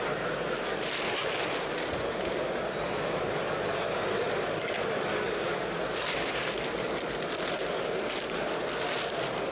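Steady room noise, with a few brief faint clicks and knocks scattered through it.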